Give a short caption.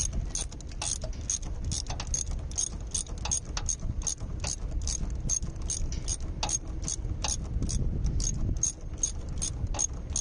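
Socket ratchet clicking as it turns the bolt of a car battery terminal clamp. A few separate clicks come first.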